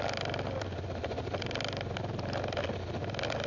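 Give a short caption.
Yamaha Rhino side-by-side's engine working up a rocky trail climb, the revs rising and falling with the throttle.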